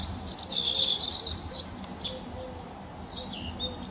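Small birds chirping and twittering: a quick run of high, warbling chirps in the first second and a half, then a few fainter chirps later on.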